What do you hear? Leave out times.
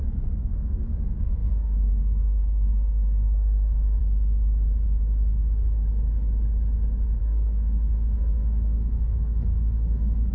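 Scania R440 truck under way, its diesel engine a steady low drone with road noise.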